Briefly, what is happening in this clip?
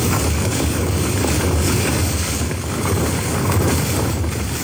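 Strong gusting wind battering a small backpacking tent, heard from inside the tent. It is a loud, steady rushing rumble that swells and eases a little, with wind buffeting the microphone.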